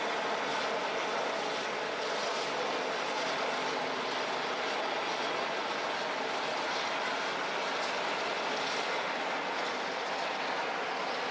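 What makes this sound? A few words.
helicopter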